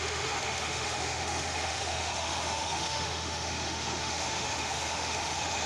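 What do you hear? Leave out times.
Heavy railway diesel engine running steadily.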